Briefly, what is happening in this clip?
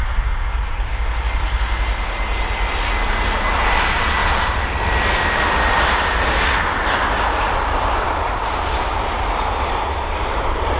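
Airliner jet engines close by: an Airbus A320 landing, with a thin whine that falls slightly in pitch over a loud, steady rumble and roar.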